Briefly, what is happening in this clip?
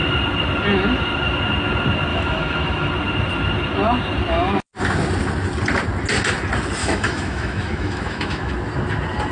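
Dubai Metro train heard from inside the carriage: a steady rumble under a steady high whine.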